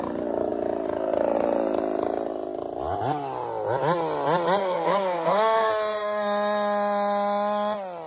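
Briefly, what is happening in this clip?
Ported big-bore Holtzfforma 372 two-stroke chainsaw cutting rounds off a log at full throttle. It opens with a rough, wavering sound.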